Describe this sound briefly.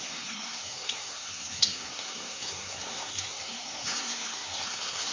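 Noodle pakoras deep-frying in hot oil in an aluminium kadai on a low flame: a steady sizzle with occasional sharp crackles.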